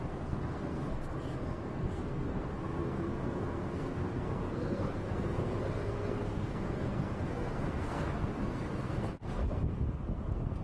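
Steady road and engine rumble of a moving car, heard from inside the cabin, with a brief break in the sound about nine seconds in.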